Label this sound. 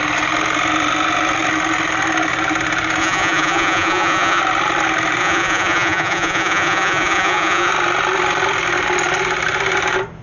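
water flosser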